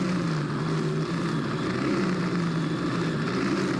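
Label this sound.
string trimmer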